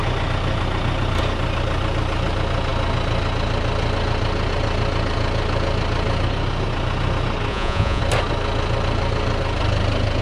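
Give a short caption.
Heavy diesel engine idling steadily.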